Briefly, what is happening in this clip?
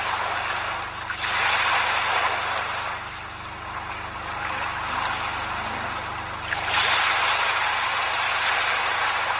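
Sea waves washing onto a beach.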